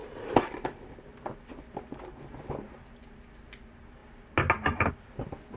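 A taped cardboard box being opened and handled: scattered knocks and clicks, then a louder rapid cluster of them about four and a half seconds in.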